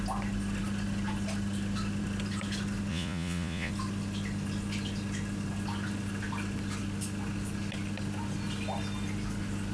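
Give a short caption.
Steady low hum of an aquarium filter pump.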